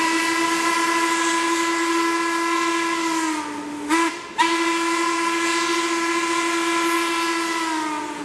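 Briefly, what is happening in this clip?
Steam locomotive whistle blowing four long blasts with short breaks, heard from aboard the moving train over the clatter of its wheels. After a break, two more long, steady blasts on a steam whistle come in clean, without the rail noise.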